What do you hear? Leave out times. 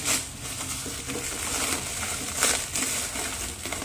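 Plastic stretch wrap crinkling and rustling as it is pulled and peeled off by hand, coming and going unevenly.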